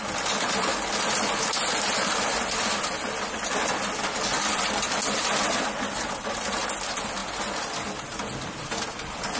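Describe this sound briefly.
Hail pelting a window pane.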